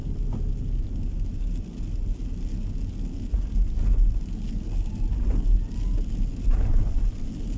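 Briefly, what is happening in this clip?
Car driving on the road: a steady low rumble of tyres and engine.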